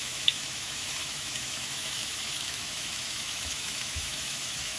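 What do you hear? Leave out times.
Onions frying in hot oil in a kazan for plov, a steady sizzle.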